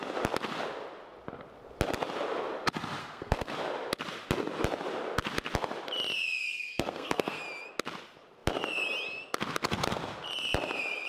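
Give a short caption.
Aerial fireworks going off in quick succession: many sharp bangs over steady crackling.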